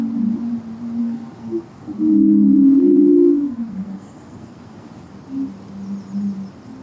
Spark Bridge - Bamboo Wind Flutes
Five 10' high home-made bamboo wind flutes standing vertically in a circle of about 2m diameter. Four thick and one thinner bamboo flute. The wind was rising during the afternoon, a precursor to storm Ciara. The higher pitched notes come from the thinner bamboo. If you would like to commission a set of these wind flutes, then please get in touch.
(SDMixpre10 + 2 spaced DPA4060)
9 February 2020, ~03:00